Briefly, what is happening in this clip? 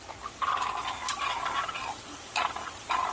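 Water gurgling and glugging in irregular bursts as fry are poured from a container into an aquarium.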